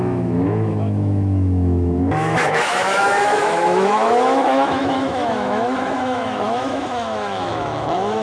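Street-race cars revving at the line, then launching hard about two seconds in and accelerating away. The engine pitch climbs and drops with each upshift, and one engine pulls in a long steady rise near the end.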